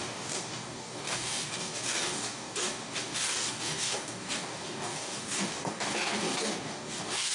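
Hands rustling and scraping packing material and corrugated cardboard while packing a long cardboard box: a string of short rustles and taps, with a longer, louder scrape near the end as the box flap is closed and the box moved.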